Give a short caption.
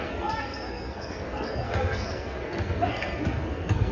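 Basketball dribbled on a hardwood gym floor.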